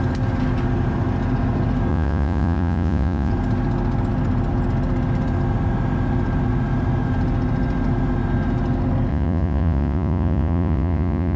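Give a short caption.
ASV RT-40 compact track loader running under load, heard from inside its cab.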